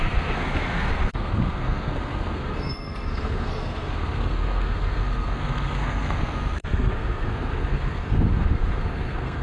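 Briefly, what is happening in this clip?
Street traffic noise.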